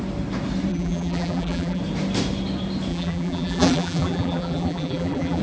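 Kawasaki–CRRC Sifang C151C metro train braking to a stop at a platform: running rumble with a steady low hum that ends about three and a half seconds in, marked by a single sharp clunk as the train comes to rest.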